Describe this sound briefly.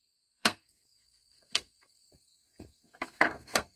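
Scattered sharp knocks and clacks with some rustling, over a steady high insect drone.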